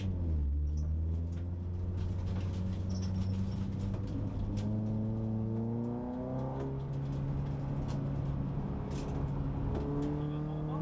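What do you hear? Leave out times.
Peugeot 206 S16's 2.0-litre four-cylinder engine heard from inside the cabin while being driven on track: the engine note climbs under acceleration, steps at gear changes and sinks when slowing for corners, rising and falling several times.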